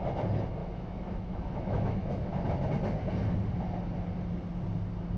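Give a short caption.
E235 series electric train running at speed, heard from inside the carriage: a steady rumble of wheels on rail with a low hum underneath and a few sharp clacks over rail joints.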